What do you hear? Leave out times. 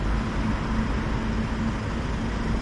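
City street traffic.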